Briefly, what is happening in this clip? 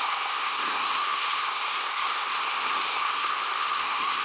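Paint spray gun hissing steadily on compressed air while spraying primer, a loud, even rush of air that cuts in and out sharply.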